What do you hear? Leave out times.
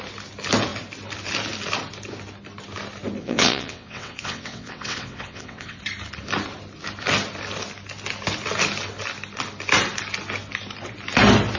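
Plastic wrap on a rolled memory foam mattress being cut and pulled off by hand: irregular sharp crackles, snaps and thumps, a few of them loud.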